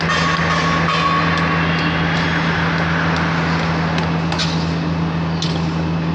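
Steady low hum of running machinery, with a few light clicks and taps from hand-tool work on an armoured cable.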